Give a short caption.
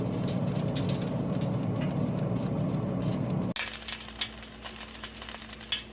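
Pork belly fat sizzling and crackling inside a running air fryer oven, over a steady hum.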